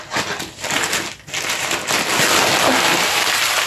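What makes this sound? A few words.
plastic wrapping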